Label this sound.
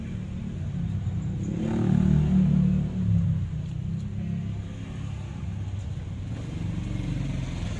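vehicle engine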